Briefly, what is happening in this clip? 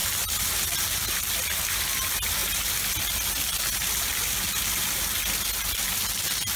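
Steady rushing of water, an even unbroken hiss with a low rumble underneath.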